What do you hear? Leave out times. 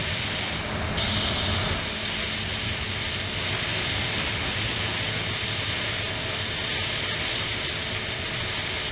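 Motorcycle riding at highway speed.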